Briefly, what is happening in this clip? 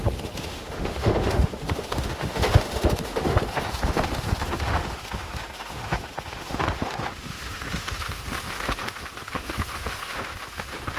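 Gusty wind buffeting the microphone while the clear plastic sheeting of a tent flaps and crackles without pause.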